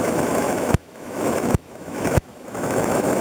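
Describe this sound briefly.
Engineless wooden soapbox cart rolling fast downhill on wet asphalt, heard from a camera mounted on it: a steady rushing roar of wheels and wind.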